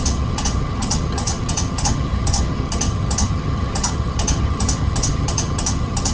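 Computer mouse clicking quickly and unevenly, about three clicks a second, as curves are picked one after another in a CAD program.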